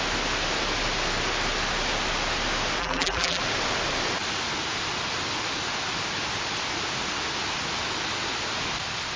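Steady, even rushing noise of an outdoor forest ambience, with no distinct events. It drops slightly in level and loses some of its low end about four and a half seconds in.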